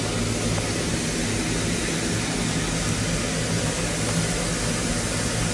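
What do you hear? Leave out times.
Steam locomotive standing with steam venting: a steady hiss with a low, even hum beneath it.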